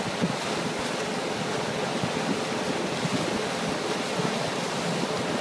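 Steady rush of wind and churning wake water behind a moving motorboat, with wind buffeting the microphone.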